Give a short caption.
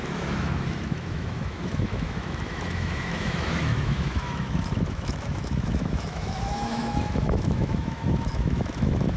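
Wind buffeting the microphone of a moving bicycle over city street traffic, with motor scooters and cars passing.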